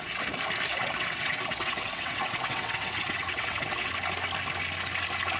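A steady stream of running water pouring into a plastic kiddie pool, splashing over the back of a mallard drake bathing under it.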